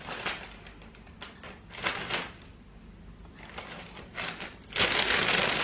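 Brown paper bag rustling in short bursts as bread rolls are put back into it. It then crinkles steadily and more loudly for the last two seconds as the bag is folded shut.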